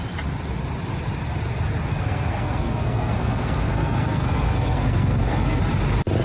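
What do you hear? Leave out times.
Street traffic: motorbike and car engines running past in a steady low rumble.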